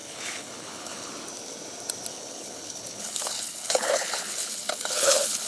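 Portable gas camping stove burning with a steady hiss. From about three seconds in, food sizzles in a metal pot on the flame, with a few knocks and clinks of the pot and its lid.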